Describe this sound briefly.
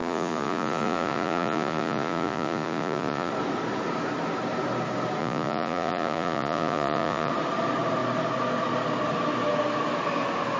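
Sydney Trains Waratah (A set) double-deck electric train pulling into an underground platform: a steady rumble of wheels on rail, with a motor whine that falls slowly in pitch as the train slows.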